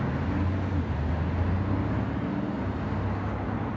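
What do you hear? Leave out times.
Sports cars driving past on a city street in three short clips, each with a steady low engine note over tyre and traffic noise, and each cutting off abruptly. One of the cars is a McLaren convertible.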